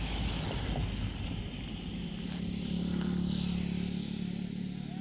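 A moving vehicle: a steady rushing noise of wind and road over a low rumble, with a steady engine hum that becomes clearer about one and a half seconds in.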